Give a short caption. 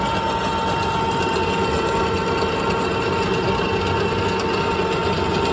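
Victor 618EM toolroom lathe running.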